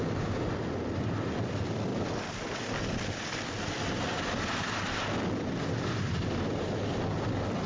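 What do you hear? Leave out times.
Steady rush of wind buffeting the microphone, mixed with skis scraping and hissing over snow while skiing downhill.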